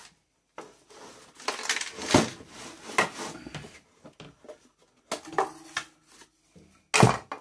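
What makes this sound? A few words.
power tool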